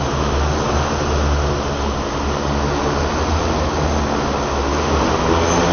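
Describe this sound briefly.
Eight large T-Motor U8II brushless motors spinning 28-inch carbon-fibre propellers on a heavy octocopter during its first free flight.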